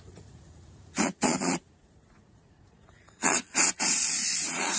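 Compressed-air blow gun on an air hose blowing coffee-ground residue off a steel wheel: two short blasts of hissing air about a second in, two more near the middle, then a steady blast.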